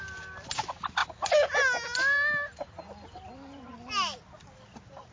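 A flock of chickens calling: long drawn-out squawks, the loudest about one and a half seconds in, and a short, higher call about three and a half seconds in.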